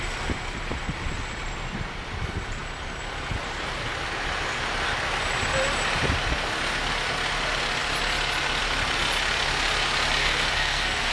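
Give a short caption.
Fire engines' diesel engines running as the trucks roll slowly past one after another: a steady truck rumble with a few brief knocks.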